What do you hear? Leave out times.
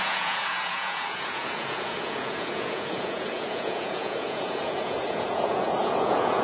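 Ocean surf.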